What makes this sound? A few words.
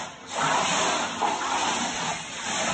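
pool water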